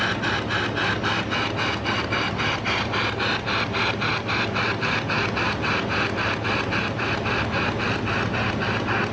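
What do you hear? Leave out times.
Spirit box, a radio scanning rapidly through stations.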